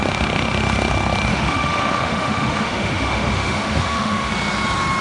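Air ambulance helicopter running on the ground: a steady rush of engine and rotor noise with a high turbine whine that slowly sinks in pitch.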